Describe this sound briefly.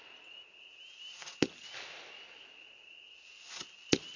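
FAE Scorpion Sting fireworks cake firing single shots of snakes and strobes.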